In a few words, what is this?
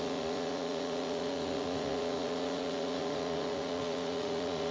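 pressure washer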